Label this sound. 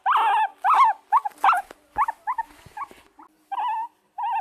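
guinea pig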